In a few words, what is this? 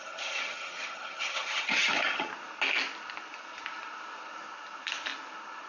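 rustling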